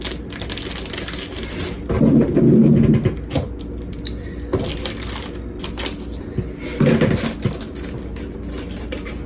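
Crinkly plastic packaging being handled and opened by hand: scattered crackles and small clicks, a louder rustle a little over one and a half seconds in, and a sharp knock about six and a half seconds in.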